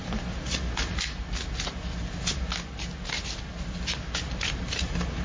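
A deck of tarot cards being shuffled by hand: a run of quick, irregular card clicks and slaps.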